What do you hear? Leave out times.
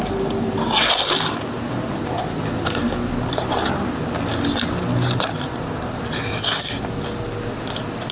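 Plastic wrapping, bubble wrap and paper crinkling and rustling in irregular bursts as they are peeled off a knife blade by hand.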